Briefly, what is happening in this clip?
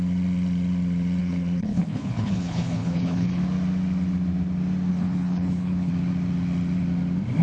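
Lamborghini Aventador LP700-4's naturally aspirated 6.5-litre V12 idling steadily.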